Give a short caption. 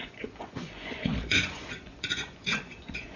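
Metal fork clicking and scraping against a plate several times.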